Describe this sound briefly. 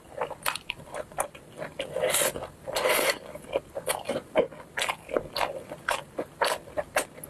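Close-miked eating of sauced fried chicken and spicy fire noodles: continual wet chewing, mouth clicks and bites, with noodles slurped in. Several louder bursts stand out among the rapid clicks.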